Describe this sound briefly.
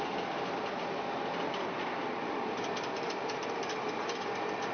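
Biscuit production line machinery running: a steady, loud mechanical noise from the conveyors and machines, with light ticks in the latter part.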